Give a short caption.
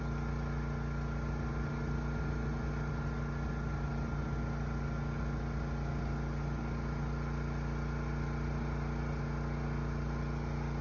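Champion 37-ton log splitter's gasoline engine running steadily.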